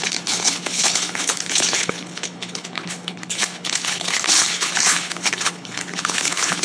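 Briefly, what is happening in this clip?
Small plastic zip-lock bags of diamond painting drills crinkling continuously as they are handled and flipped through, a dense crackle of many tiny clicks.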